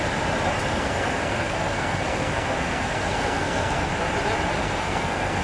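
Continuous carbonization furnace and its motor-driven drive running: a loud, steady mechanical rumble and hiss with no distinct knocks or changes.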